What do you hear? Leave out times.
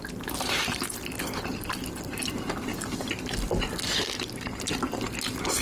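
Close-up eating sounds of fried chicken coated in spicy sauce: biting, chewing and wet mouth smacks, one after another.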